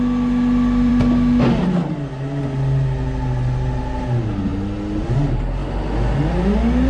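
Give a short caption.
New Way Mamba automated side-loader garbage truck: the engine revs up and holds a steady higher pitch as the hydraulic arm lifts and tips a cart.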